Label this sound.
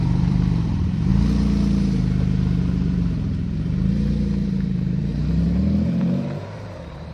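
car engine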